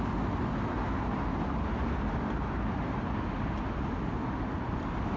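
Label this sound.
traffic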